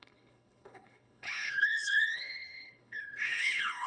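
A baby's high-pitched squeals: a long squeal starting about one and a half seconds in that rises slightly in pitch, then a second one near the end whose pitch swoops up and down.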